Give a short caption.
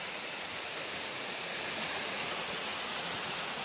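Small mountain stream cascading over rocks: a steady rush and splash of flowing water.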